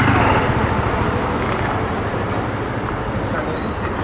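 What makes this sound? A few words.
scooter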